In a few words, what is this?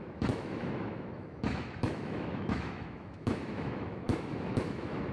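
fireworks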